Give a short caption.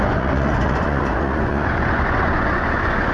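Road traffic passing close by on a two-lane road.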